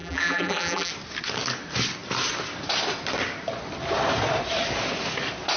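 Plastic containers, bottles and a nitrile glove handled on a workbench: an irregular run of light knocks, clicks and rustles, the sharpest about half a second in.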